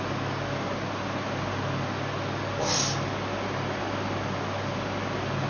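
Steady whirr and hum of an induction cooktop running under a pan of milk and rice, with one short scrape of a wooden spoon against the pan about two and a half seconds in.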